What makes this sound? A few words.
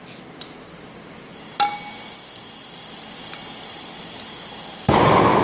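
gas torch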